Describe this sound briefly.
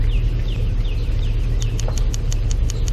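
Low, steady rumble of a car driving slowly with a boat trailer in tow.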